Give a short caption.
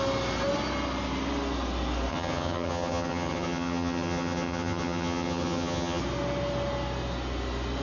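Cat M315D wheeled excavator's diesel engine running steadily while the boom and bucket are worked, with a whine on top that wavers in pitch as the hydraulics move.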